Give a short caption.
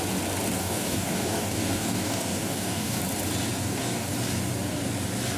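Diesel engine of a Kubota DC70 rice combine harvester running steadily under load as the machine works through sticky, soft paddy mud.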